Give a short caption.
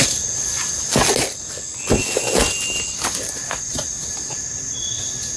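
Steady high drone of forest insects.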